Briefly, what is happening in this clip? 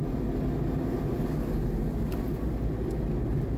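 Engine and road noise of a vehicle on the move, a steady drone.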